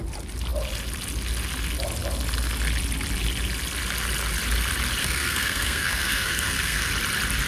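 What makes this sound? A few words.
water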